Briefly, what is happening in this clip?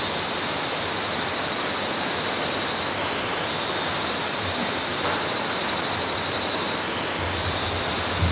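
Tropical forest ambience: a steady hiss under an unbroken high insect drone.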